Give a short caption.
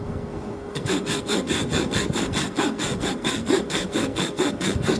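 Fine-toothed handsaw cutting dovetail joints into a cedar board held in a vise.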